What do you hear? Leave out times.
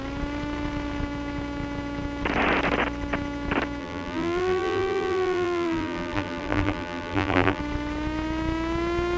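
A steady humming tone in the Jabiru UL-450's cockpit audio during the landing rollout.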